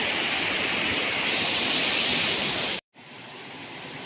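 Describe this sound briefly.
Waterfall cascading over rocks: a loud, steady rush of water.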